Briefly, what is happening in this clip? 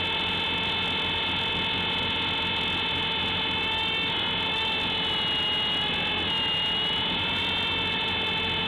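Micro RC helicopter's small electric motors and rotors whining steadily, very close, as heard from the keychain camera it carries.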